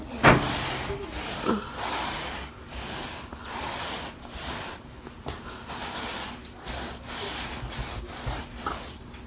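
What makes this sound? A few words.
scrub brush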